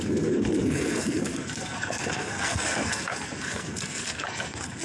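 Wind buffeting the microphone and sea water washing against the hull of a small outrigger fishing boat, with scattered light knocks and clicks as a gill net is pulled in by hand over the side.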